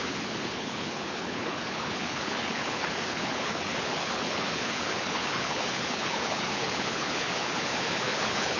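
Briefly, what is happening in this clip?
Whitewater rushing and falling through a narrow rock gorge.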